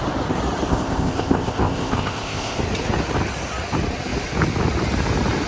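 Power catamaran under way at speed: twin Yamaha 200 hp outboards running, with a steady rush of wind and water against the hull.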